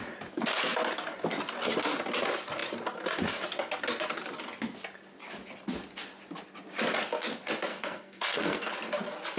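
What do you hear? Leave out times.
A small dog playing on a hardwood floor: irregular scuffling, scrabbling and knocking as it darts about after its toy, with several louder bursts.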